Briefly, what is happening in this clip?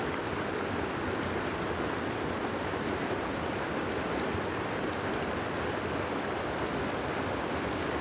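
Rushing water of a rocky creek tumbling over boulders and small cascades.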